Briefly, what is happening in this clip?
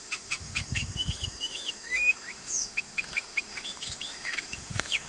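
Sooty-headed bulbuls calling: repeated short chirps and slurred whistled notes, with quick chattering runs of notes, over a steady high-pitched drone.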